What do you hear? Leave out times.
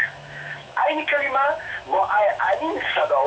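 Speech: a person talking steadily.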